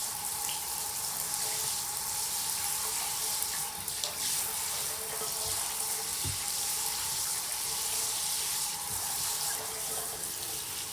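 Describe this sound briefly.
Water running steadily into a bathtub from the tub tap and hand shower, a continuous rush and splash.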